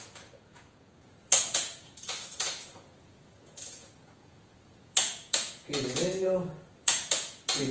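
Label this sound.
wrench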